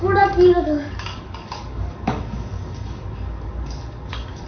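Spoons and forks clicking and tapping against bowls and the table during a meal, as a handful of separate sharp clicks. A short voiced sound comes near the start.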